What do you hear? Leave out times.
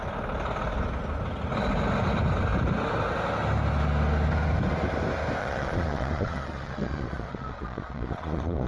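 The diesel engine of a 1999 Navistar Eagle semi truck running as the truck drives through a yard, growing louder and quieter in stretches as it pulls away and eases off.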